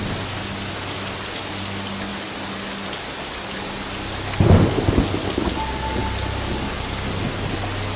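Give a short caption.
Steady heavy rain with thunder.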